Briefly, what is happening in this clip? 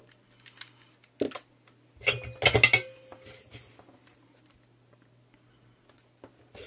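Small tools and parts handled on a workbench: a few clicks.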